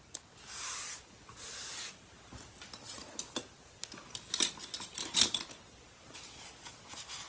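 Backing papers peeled off adhesive foam dimensionals, two short hisses about a second apart, followed by small clicks and rustles of cardstock being handled, loudest about five seconds in.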